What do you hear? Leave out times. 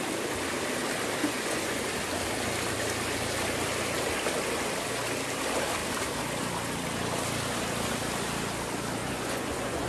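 Steady rush of a flowing stream.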